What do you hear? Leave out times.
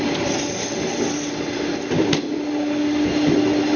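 Electric multiple-unit commuter train running, heard from its rear cab: wheels clicking and knocking irregularly over rail joints and pointwork over a steady rumble.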